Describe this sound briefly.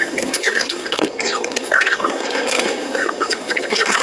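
Rapid, irregular run of short high-pitched squeaks and chirps with quick pitch glides.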